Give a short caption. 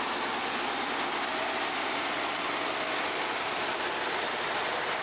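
Diesel engines of a motor grader and a crawler bulldozer running steadily under load as they cut and push soil, with a thin high whine over the engine noise.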